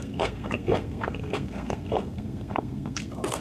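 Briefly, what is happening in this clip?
A person chewing and biting food close to the microphone.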